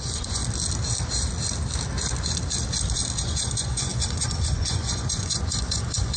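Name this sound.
soil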